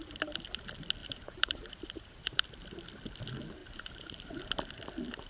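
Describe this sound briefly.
Underwater ambience on a coral reef, heard through an underwater camera's microphone: a constant scatter of sharp clicks and crackles over a steady hiss, with low gurgles of moving water.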